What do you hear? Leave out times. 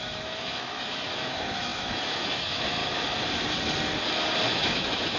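Yamaha R15's single-cylinder engine pulling in gear while riding, its note slowly rising as the bike gathers speed, under a heavy rush of wind over the microphone.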